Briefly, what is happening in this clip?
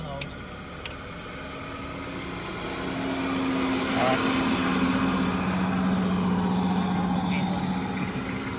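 Four-wheel-drive engine running at low speed while crawling along a soft sand track, heard from inside the cabin.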